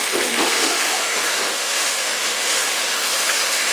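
Chicken pieces sizzling steadily in hot oil in a pot as they are stirred, with a fine crackle throughout.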